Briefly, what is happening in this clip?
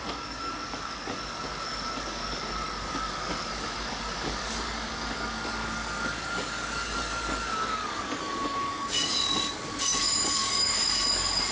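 South Western Railway diesel multiple unit approaching and running into the station, growing steadily louder as it nears.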